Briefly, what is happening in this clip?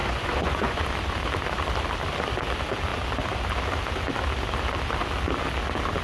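Steady rain falling under trees.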